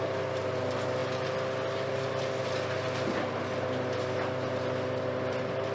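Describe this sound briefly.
Hitachi Kiesel KMC520 high-reach demolition excavator working: a steady engine-and-hydraulics hum whose pitch dips briefly a few times, with scattered sharp cracks of concrete breaking in the crusher jaws.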